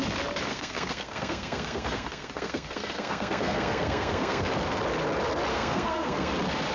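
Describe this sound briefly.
A tall rainforest tree being felled and coming down: many sharp cracks and snaps of splitting wood and branches.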